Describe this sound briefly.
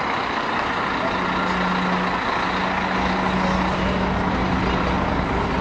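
Scania diesel engine of a Busscar Vissta Buss LO coach running as the coach pulls away: a loud, steady engine drone.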